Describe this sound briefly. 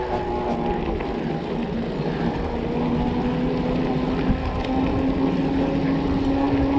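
Bicycle rolling along at riding speed, with a steady hum that drifts slightly in pitch and wind rumbling on the microphone.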